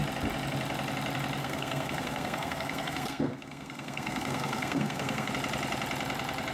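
Small homemade two-cylinder double-acting steam engine running fast with a rapid, even chuffing clatter, driving a small DC motor as a generator. The sound dips briefly about three seconds in, with a short knock on either side, then returns to the same steady running.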